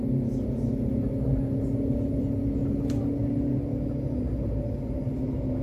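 Light-rail tram running, heard from inside the car: a steady low rumble of wheels on the track with a motor hum whose pitch climbs slightly, then drops back about four seconds in. A single sharp click near the middle.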